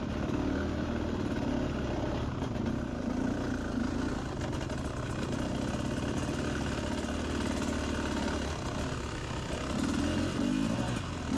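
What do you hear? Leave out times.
Dirt bike engine running close-up while under way, its note shifting as the throttle opens and closes.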